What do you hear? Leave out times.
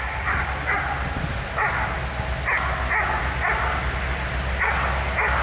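A dog barking again and again in short, sharp barks, sometimes several in quick succession, over the steady low rumble of a diesel locomotive hauling an approaching freight train.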